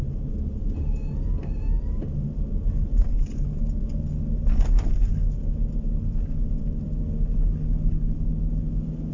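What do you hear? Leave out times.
A car driving along a road, heard from inside: a steady low engine and tyre rumble.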